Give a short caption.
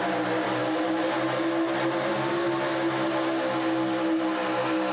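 Ford Ranger pro stock mini pulling truck's engine at full throttle, dragging a weight-transfer sled.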